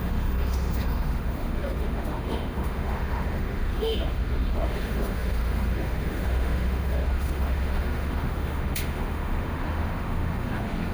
Renmin Rd., Shanghai - in the corner
Sitting in the corner, Traffic Sound, Near the old settlements, Residents voice conversation, Binaural recording, Zoom H6+ Soundman OKM II
Huangpu, Shanghai, China